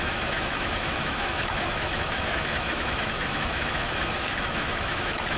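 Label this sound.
mouse click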